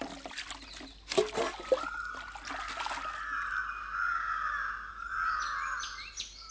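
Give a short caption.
Many birds chirping and calling in a morning chorus.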